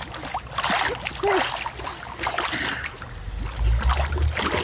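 Swimming-pool water splashing and sloshing as a small child paddles, with a low rumble coming in about three seconds in.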